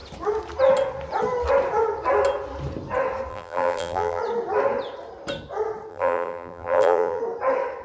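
Dogs barking repeatedly, about one or two barks a second, the barks overlapping at times.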